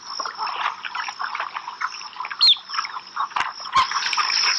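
Wetland ambience: a dense chorus of many small calling animals, with a steady high trill running through it and a short falling whistle about two and a half seconds in.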